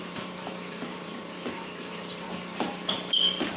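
A faint steady hum with light scattered clicks, then, from about two and a half seconds in, a few sharp clinks of small hard objects, each ringing briefly.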